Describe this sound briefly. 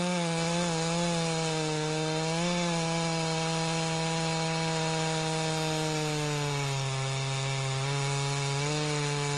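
Stihl MS660 single-cylinder two-stroke chainsaw with an aftermarket cannon muffler, running at high revs under load while cutting through a large log.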